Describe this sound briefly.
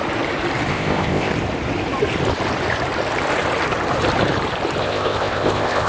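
Steady rush of wind and choppy water lapping around small sailing dinghies in a light, gusty breeze.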